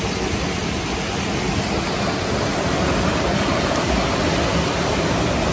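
Mountain river water rushing steadily over a low rock ledge into a pool, growing a little louder about halfway through.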